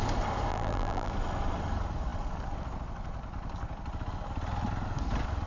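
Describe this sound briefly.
Motorcycle engine running steadily as the bike is ridden along, with a constant low rumble and the road noise of the moving bike.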